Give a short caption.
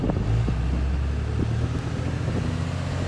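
Ram 2500 pickup's Cummins turbo-diesel straight-six idling steadily.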